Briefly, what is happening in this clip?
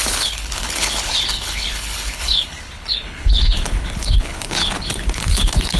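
Clear cellophane wrap crinkling and crackling as it is gathered and bunched by hand around a wicker basket, with two short pauses.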